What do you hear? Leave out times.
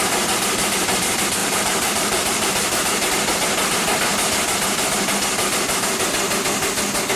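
Steam traction engine running fast, its exhaust chuffing in a rapid, even beat.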